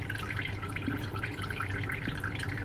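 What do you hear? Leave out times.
Water running and dripping steadily, with scattered light knocks of a knife on a plastic cutting board.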